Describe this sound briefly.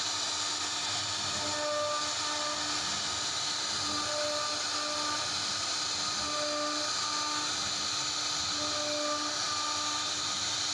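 CNC router spindle running, its bit carving relief patterns into a wooden panel: a loud, steady hiss with a pitched hum that cuts in and out.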